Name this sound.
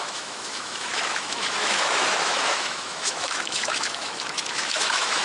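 water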